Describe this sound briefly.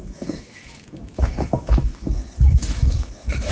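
Loose stones scraping and knocking as they are pried up and shifted by hand.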